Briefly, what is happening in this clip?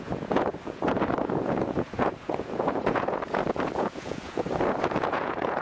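Strong storm wind buffeting the microphone in irregular, gusty surges.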